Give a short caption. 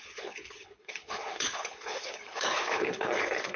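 Rocks clinking and knocking against one another and against tools as landslide stones are loaded into steel wheelbarrows and pried from the rubble: a run of sharp separate impacts.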